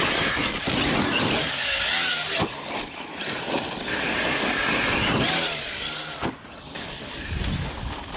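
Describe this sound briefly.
Electric RC rally car driven hard on loose dirt, its motor whining up and down in repeated bursts of acceleration, with the hiss and spray of tyres sliding on sand and gravel.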